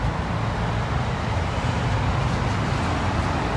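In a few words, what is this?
traffic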